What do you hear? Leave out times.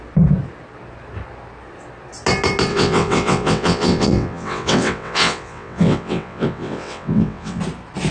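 Handling a salt jar and a plastic measuring spoon.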